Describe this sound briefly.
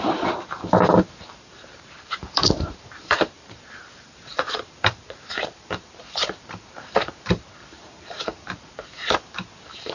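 Muse Tarot cards being shuffled by hand: faint, irregular clicks and soft snaps of card edges sliding and striking against each other.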